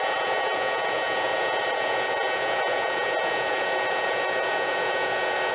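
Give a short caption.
Mini heat gun running, shrinking heat-shrink tubing onto a wire.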